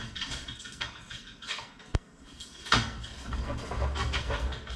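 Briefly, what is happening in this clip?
Welded square-steel-tube frame pieces being handled and fitted together: scattered clanks and knocks, with longer stretches of noise where the metal scrapes and slides.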